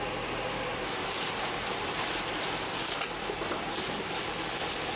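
Steady fan-like rush of air-moving equipment running. From about a second in, it is joined by the rustling and crinkling of bedsheets being stuffed into a black plastic trash bag.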